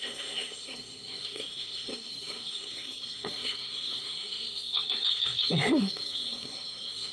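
Night forest insect chorus: a steady, high-pitched, many-layered drone. About five seconds in, a quick run of about eight sharp chirps lasts roughly a second and ends in a short, low sound that bends in pitch.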